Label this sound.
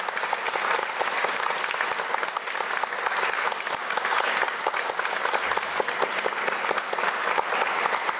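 applause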